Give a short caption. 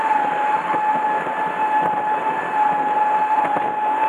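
Powerboat's engine running at speed, heard onboard: a constant, unchanging whine over a steady rush of wind and water.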